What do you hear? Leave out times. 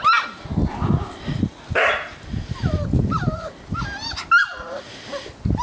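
Six-week-old puppies playing, with many short high-pitched yaps and squeals, some coming in quick runs.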